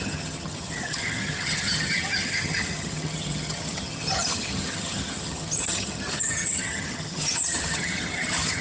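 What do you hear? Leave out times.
Forest ambience.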